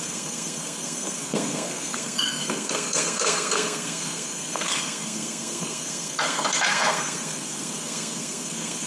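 Light metallic clinks and knocks of parts and tools being handled on a Detroit 3-53T diesel engine block on an engine stand. A single knock comes about one and a half seconds in, a quick run of clinks follows a second later, and another cluster comes near the end.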